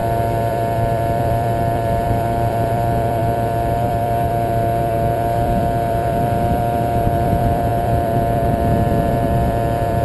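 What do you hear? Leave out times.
Yamaha Aerox 50 cc two-stroke scooter engine under way at steady high revs.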